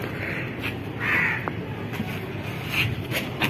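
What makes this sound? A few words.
crow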